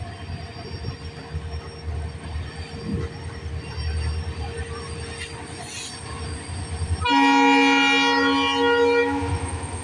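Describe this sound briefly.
Diesel locomotive horn sounding two long blasts.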